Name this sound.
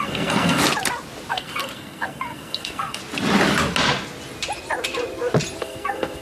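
dog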